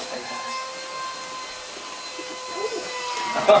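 A steady whistle-like tone held for about three seconds, dipping slightly in pitch as it fades, with a voice coming in near the end.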